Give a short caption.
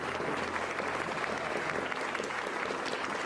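An audience of many people applauding, a dense, steady clapping that holds at the same level throughout.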